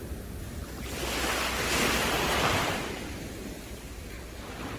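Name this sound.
ocean waves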